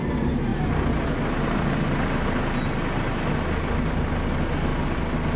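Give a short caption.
Alexander ALX300 bus with a Voith automatic gearbox heard from inside the saloon.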